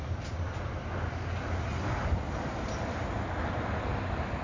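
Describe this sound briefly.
A Tokyo Monorail train running alongside the station platform.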